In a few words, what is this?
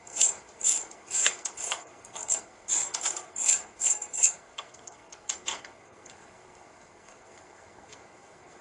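hand tool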